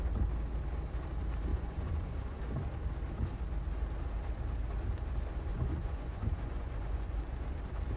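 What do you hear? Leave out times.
Rain falling on a car's windshield and body, heard from inside the stopped vehicle, over a steady low rumble.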